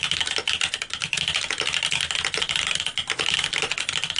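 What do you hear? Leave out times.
Fast, continuous typing on a Mont Cervin custom mechanical keyboard with linear Cherry Wyse Black switches (Hyperglide Black bottom housings) on a carbon fiber plate.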